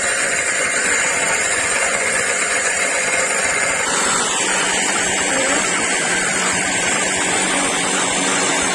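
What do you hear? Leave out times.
Interskol angle grinder with a cutting disc running at full speed and cutting steel, a steady high whine.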